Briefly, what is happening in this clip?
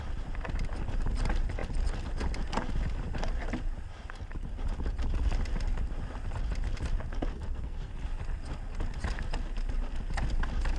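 Mountain bike descending a rough dirt forest trail, heard from a camera on the rider.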